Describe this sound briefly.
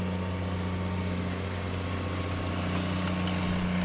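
Big Bud 525/50 four-wheel-drive tractor's diesel engine running steadily under load as it pulls tillage and plowing implements across a field: a loud, even low drone.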